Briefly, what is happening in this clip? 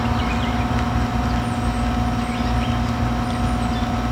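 A steady mechanical hum with several fixed tones and a low rumble runs throughout.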